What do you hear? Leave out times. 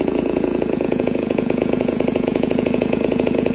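RCGF 20cc single-cylinder two-stroke gas engine swinging a 17x6 propeller on a test stand, on its first break-in run.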